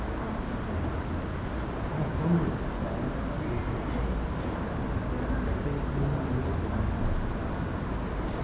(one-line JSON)
{"title": "Montpelier train station, St Andrews, Bristol, UK - Montpelier train station at dusk", "date": "2020-08-27 20:25:00", "description": "Ambient sounds of a small train station, birds chirp, distant cars are heard, and sometimes the sounds of people walking over the metal bridge that crosses over the track, two trains come in (train 1 at 3:05 and train 2 at 17:12)\nRecorded with Roland R26 XY + Omni mics, only edit made was fade in/out", "latitude": "51.47", "longitude": "-2.59", "altitude": "43", "timezone": "Europe/London"}